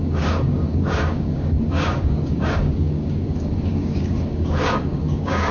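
A person blowing by mouth on wet, thick acrylic paint to push it across the panel. The breath comes in about six short airy puffs.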